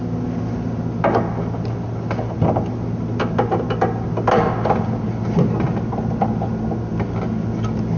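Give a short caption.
Screwdriver loosening screws on a sheet-metal machine back panel.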